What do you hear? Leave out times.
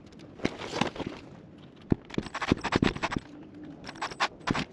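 Scattered clicks, rattles and scrapes of hands working a diesel fuel line and its small fittings under a caravan floor.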